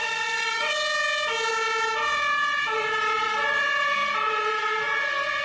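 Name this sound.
siren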